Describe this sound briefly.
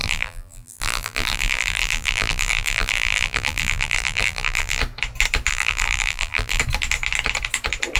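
Continuous fast typing on a Zoom75 mechanical keyboard with Domikey Deep Sea switches and Drop + Mito XDA Canvas keycaps, the keystrokes blending into a dense clatter.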